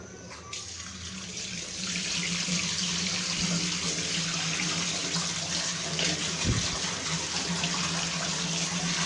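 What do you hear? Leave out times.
Hot water and blanched beef liver poured from a pot into a stainless steel strainer over a steel sink.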